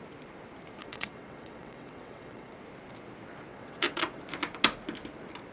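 Small hard clicks and taps of LEGO plastic pieces being handled and set onto a baseplate: a single click about a second in, then a quick run of several clicks a little past the middle, over a faint steady hiss.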